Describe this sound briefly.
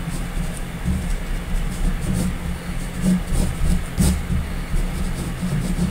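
Small paintbrush stroking and dabbing wet paint on watercolour paper.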